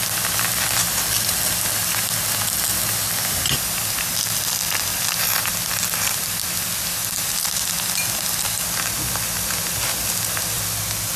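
Cooking oil sizzling and crackling in a frying pan for bánh xèo, with scattered small pops and one sharp click about three and a half seconds in.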